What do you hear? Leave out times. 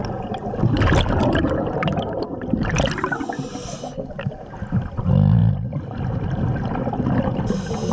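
Scuba diver breathing through a regulator underwater.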